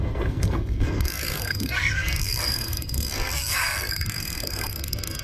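Spinning reel running under load from a big hooked fish, with a rapid ticking and a thin steady whine from its mechanism over a low rumble.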